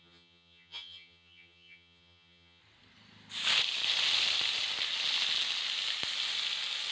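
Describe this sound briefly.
Onion paste hitting hot oil in a kadai.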